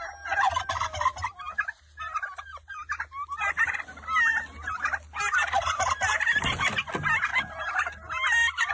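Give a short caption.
Domestic turkey toms gobbling.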